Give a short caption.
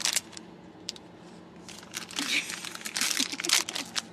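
Foil wrapper and cardboard packaging of a disposable film camera crinkling and rustling as it is handled, in a run of irregular crackles and clicks over a steady low hum.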